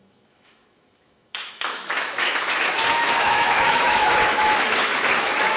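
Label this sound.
applause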